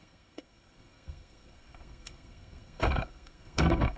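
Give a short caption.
Handling noise at a pickup truck's hard bed cover right by the microphone: a few light clicks.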